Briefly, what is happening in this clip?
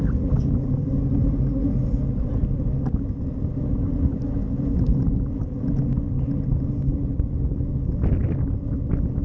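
Wind buffeting the microphone of a rider-mounted camera on a cyclocross bike, with a steady rumble and frequent rattles and knocks from the bike jolting over rough grass.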